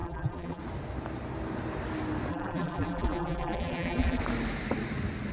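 A car going by on the street, swelling in the middle with a slowly falling tone, over a low wind rumble on the microphone.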